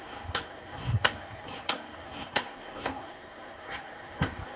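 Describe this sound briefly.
Large tailor's shears cutting through fabric, the blades closing in irregular sharp snips.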